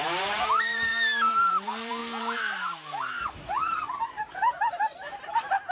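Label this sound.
chainsaw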